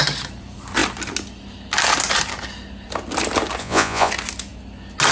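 Handling noises: a run of light clicks and crinkling rustles, with a sharper knock near the end.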